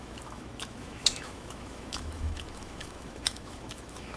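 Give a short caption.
Close-miked chewing of fast food, with scattered sharp mouth clicks and smacks.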